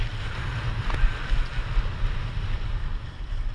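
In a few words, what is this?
snowboard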